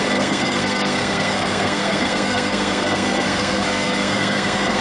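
Steady drone of distillery plant machinery, an even whir with a constant low hum and a faint high whine, unchanging throughout.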